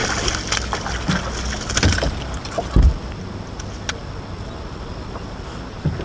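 Water splashing and clattering as a hooked bass is brought up to the boat, then one heavy thump on the boat deck about two and a half seconds in as it is landed. After that only faint water and wind.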